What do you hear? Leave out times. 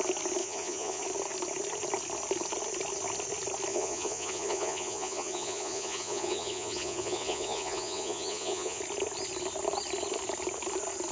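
Spring water gushing steadily out of the ground, a constant rushing babble, with a steady high-pitched insect drone over it. A few faint chirps come in late on.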